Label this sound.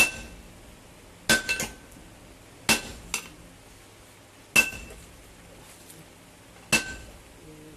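hammer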